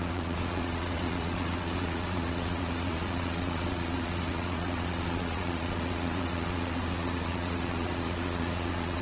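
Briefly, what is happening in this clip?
A Volvo 400 kW diesel generator set running steadily under a load test.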